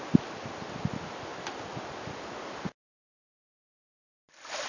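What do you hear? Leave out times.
Wind through the conifers and across the microphone, with a few soft knocks.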